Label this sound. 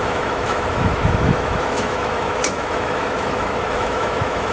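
electrical plug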